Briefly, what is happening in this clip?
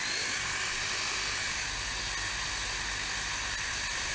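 A corded 110 V Makita impact driver runs free with no load, its motor giving a high, steady whine.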